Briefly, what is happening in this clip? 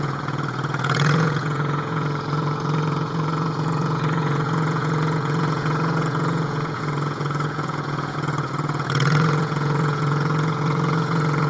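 Wheel Horse garden tractor engine running steadily as the tractor drives, with a few brief louder surges.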